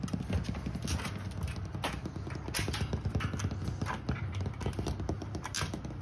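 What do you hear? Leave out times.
Shiba Inu puppy scrabbling about a playpen.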